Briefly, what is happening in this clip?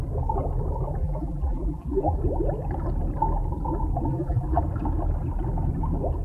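Underwater sea ambience: a steady low rumble of water with faint gurgling.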